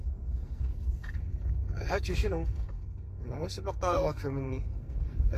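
Low, steady engine and road rumble inside a moving car's cabin, with a voice speaking in short phrases over it about two seconds in and again near the end.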